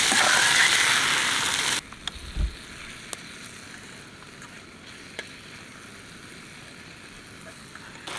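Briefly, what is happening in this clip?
Chopped tomatoes, onions and green chillies sizzling in a steel frying pan on a portable gas stove, with light scrapes of a metal spatula as they are stirred.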